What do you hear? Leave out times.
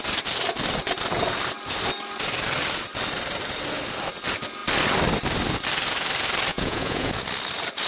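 A gouge cutting into a large log spinning on a big wood lathe: a loud, steady scraping rush with a dense, uneven run of sharp clicks as shavings are torn off the wood.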